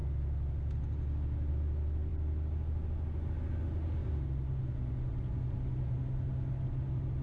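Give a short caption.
Diesel engine of a loaded Western Star dump truck running under way, heard from inside the cab.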